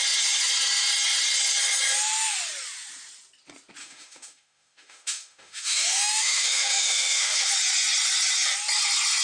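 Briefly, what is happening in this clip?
Power belt file sanding the steel front panel and frame member down to bare metal ahead of welding.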